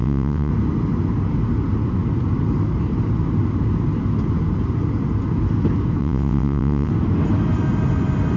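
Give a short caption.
Steady cabin roar inside a Boeing 737-800 descending on approach: its CFM56-7B jet engines and the airflow, heard from a window seat by the wing.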